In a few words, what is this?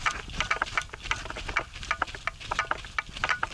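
footsteps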